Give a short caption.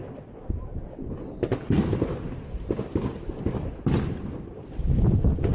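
Fireworks going off.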